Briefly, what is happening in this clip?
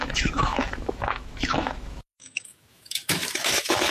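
Hard ice being bitten and chewed: dense, rapid, irregular crunching and cracking.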